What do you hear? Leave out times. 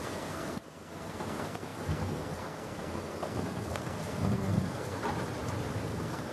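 Steady rain falling during a thunderstorm, with low rumbles of thunder several times.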